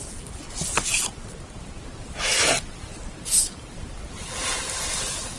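Gloved hands handling paper and cardboard phone packaging: a few short rustles and scrapes, a sharp one about three and a half seconds in, and a longer sliding rustle near the end.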